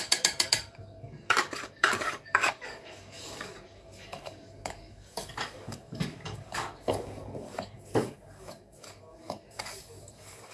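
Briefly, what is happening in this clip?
Metal spoon scraping and clinking against a metal mixing bowl while stirring biscuit crumbs.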